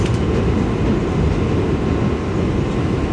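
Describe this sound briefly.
New York City subway car (an R188 on the 7 line) running between stations, heard from inside the car. The wheels on the rails make a steady low rumble.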